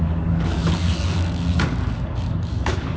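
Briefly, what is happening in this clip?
BMX bike riding on concrete.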